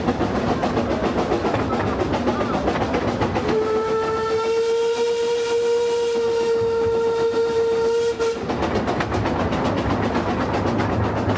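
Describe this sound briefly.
1895 Hunslet Dinorwic-class 0-4-0T quarry tank locomotive working along under steam, with a rapid, even rippling beat.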